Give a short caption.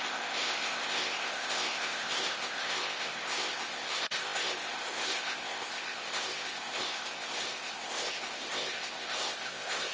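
Stahl T36 buckle folding machine running, feeding and folding paper sheets.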